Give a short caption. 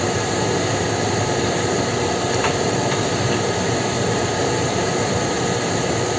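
A steady industrial drone with a few constant faint tones in it, the background hum of a printing-press hall's ventilation and machinery.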